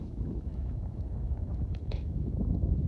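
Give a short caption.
Wind buffeting the phone's microphone: a low, uneven rumble.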